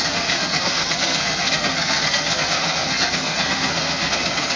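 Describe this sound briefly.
Farm tractor running steadily under load as its front-mounted reaper cuts standing wheat: a continuous, even engine drone with no change in speed.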